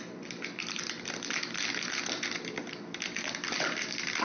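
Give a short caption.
Crinkling and crackling of plastic handled by a baby.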